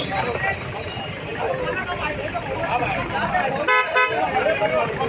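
Vehicle horn giving two short toots in quick succession about three and a half seconds in, over the steady chatter of a crowd of voices.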